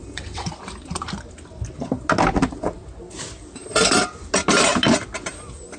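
Metal pots and utensils clattering and clinking in a few short bursts, the loudest about two seconds in and again around three and a half to four and a half seconds in.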